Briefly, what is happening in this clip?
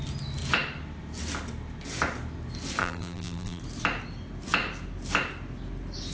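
Kitchen knife slicing cabbage into thin shreds on a round wooden chopping board.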